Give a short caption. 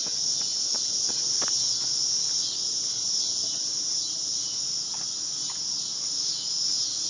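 Steady, high-pitched evening chorus of insects.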